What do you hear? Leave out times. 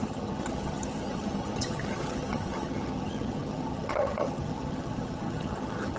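A person chewing and biting on chicken wings, with mouth noises over a steady low background hum.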